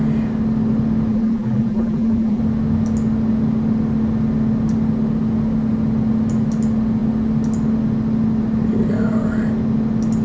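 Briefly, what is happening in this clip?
A steady low hum, with scattered faint light clicks over it.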